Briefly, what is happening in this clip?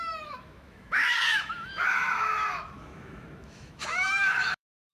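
Two domestic cats yowling and screeching at each other in a fight standoff: long, wavering yowls in several bouts.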